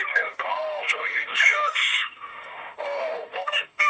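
A voice speaking over a telephone line, faint and thin, cut off above the normal phone band.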